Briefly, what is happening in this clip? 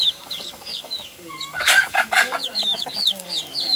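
Chicks peeping continuously in quick, high calls while the mother hen clucks low to them.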